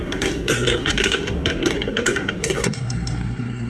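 Glass straw clinking against the inside of a glass cup as it is pushed down and stirred through a foam-topped iced drink: a quick, irregular run of light clicks for about three seconds, then they stop.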